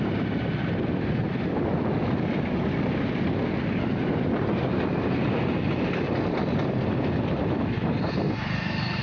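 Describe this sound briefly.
Steady, loud vehicle rumble mixed with wind noise on the microphone as the recording moves along the road.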